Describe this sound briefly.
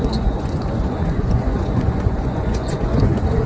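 Electric bike riding on rough off-road ground: a steady low rush of wind on the microphone and tyre rumble, with a faint steady whine and a few small clicks.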